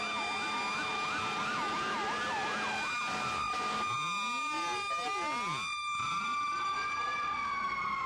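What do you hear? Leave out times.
Several fire engine sirens sound together.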